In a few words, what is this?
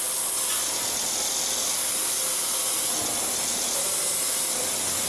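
file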